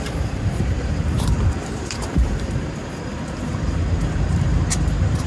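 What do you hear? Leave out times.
Outdoor background rumble of traffic.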